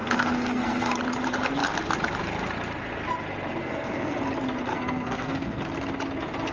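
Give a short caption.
Toy metal tractor and loaded trailer being pushed by hand over a rough cement floor.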